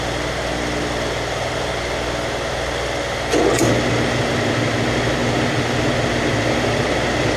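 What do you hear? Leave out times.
Metal lathe running steadily while turning a Delrin rod down to bushing size.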